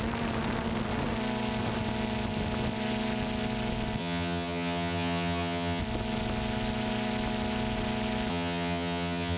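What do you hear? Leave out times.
A multirotor drone's motors and propellers buzzing steadily, heard from the drone itself.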